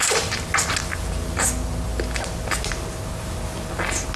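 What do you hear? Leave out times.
Wet sucking and slurping noises from a mouth drawing hard on a softened Somni snore guard held between the teeth and lips, moulding it to the teeth. They come as a series of short smacking hisses.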